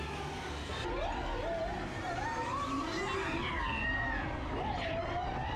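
A dark ride's show soundtrack: slow, wavering siren-like wails rising and falling over a steady low rumble, with voices mixed in.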